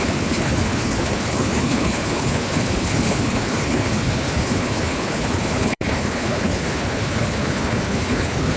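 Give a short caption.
Flash-flooded mountain stream, a muddy torrent rushing loudly and steadily down its gully.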